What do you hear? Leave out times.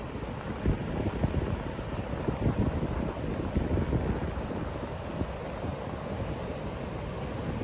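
Wind gusting on the microphone over a steady wash of breaking surf.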